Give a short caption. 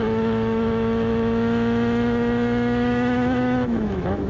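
Kawasaki ZX-10R inline-four engine through an SC-Project exhaust under hard acceleration. The revs dip.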